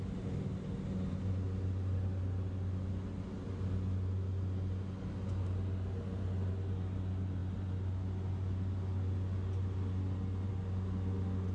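Cabin noise of a single-engine Cessna Caravan turboprop in flight: a loud, steady propeller and engine drone with a deep hum and overtones, holding an even pitch.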